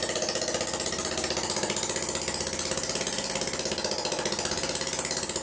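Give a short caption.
Homemade single-cylinder, air-cooled rotary-valve engine running under its own power with a rapid, even firing beat.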